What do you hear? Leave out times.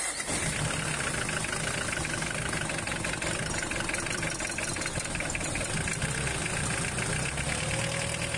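Mitsubishi 4M40 four-cylinder diesel engine idling steadily while its cooling system is flushed with water.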